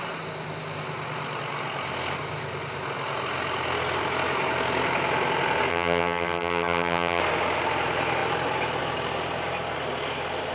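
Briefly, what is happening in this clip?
Maize-harvest machinery running.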